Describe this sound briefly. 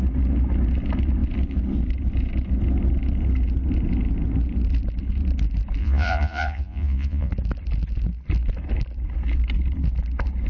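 Heavy wind rumble on a bike-mounted action camera's microphone as a cyclocross bike is ridden at race speed, with frequent clatters and knocks from the bike jolting over paving and rough ground.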